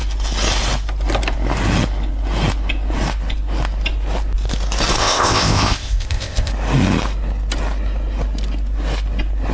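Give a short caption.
Close-up crunching and crackling of dry, fluffy frozen ice being bitten and chewed.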